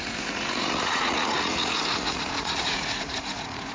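Two-stroke OS Max .46 AX glow engine of an RC sport plane running at low throttle as the plane lands and rolls out on the runway. It swells to its loudest about a second in, then settles to a steady run.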